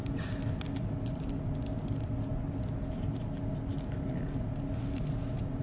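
Light metallic clicks and clinks of a steel scribe picking at the retainers and spring ring on the rotor of a Roosa Master DBG diesel injection pump, in little clusters about a second in and again near five seconds. A steady low hum runs underneath.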